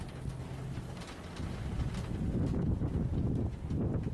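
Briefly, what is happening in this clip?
Gusty wind buffeting the microphone during a severe thunderstorm, loud and uneven.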